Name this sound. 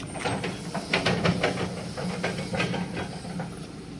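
excavator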